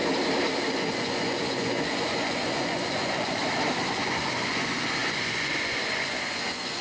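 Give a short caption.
Loud techno over a club sound system, in a breakdown with the kick and bass filtered out.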